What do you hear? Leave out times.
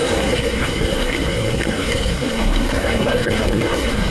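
Air bubbles rushing and gurgling underwater as an ascent lift bag vents expanding air on its way up, with scattered small pops and a wavering hum underneath.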